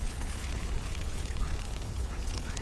pond covered with thin, smooth ice, collecting and throwing small stones on to the surface, passers-by chatting, cars passing